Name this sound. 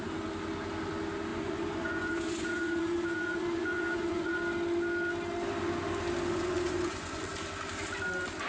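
backup alarm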